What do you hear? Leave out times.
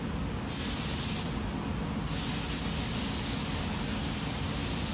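Gravity-feed paint spray gun hissing as it sprays.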